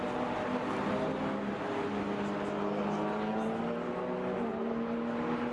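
Engines of several cars driving past in a line, their overlapping notes steady and shifting slowly in pitch as they go by.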